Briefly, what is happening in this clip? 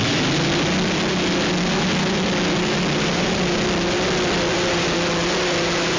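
Pulling tractor's racing engine running loud and steady at high revs while towing the weight sled.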